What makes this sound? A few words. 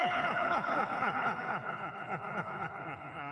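scream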